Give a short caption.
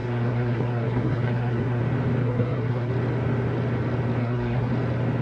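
A steady low hum with an even rushing noise over it, holding at one level without change.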